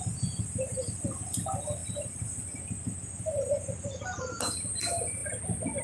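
Low, steady rumble aboard a roll-on/roll-off car ferry under way, with two sharp clicks about four and a half seconds in.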